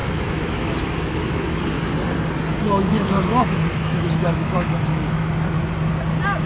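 Steady low engine rumble of idling vehicles, with a steady low hum that comes in about three and a half seconds in and holds. Faint voices and a laugh sit over it.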